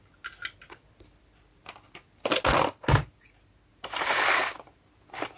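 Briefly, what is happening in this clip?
Handling of a die-cast toy bus and its plastic blister packaging: scattered small clicks and taps.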